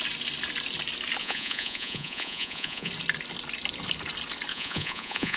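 Hot oil sizzling in a pan on a portable gas stove as food fries, a steady hiss with many small crackles.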